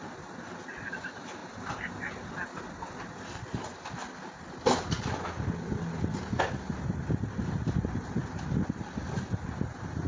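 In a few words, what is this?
hair dryer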